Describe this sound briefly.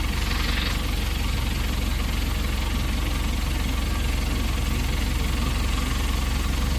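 Engine of a safari canter (open tourist bus) running steadily with a constant low rumble as the vehicle drives along.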